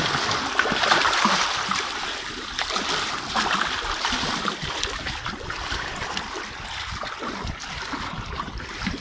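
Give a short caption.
Water washing and trickling among rocks and pebbles on a stony shore.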